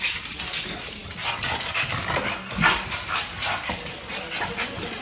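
Two dogs playing on a hard floor: scuffling, with quick claw clicks and a few short whines.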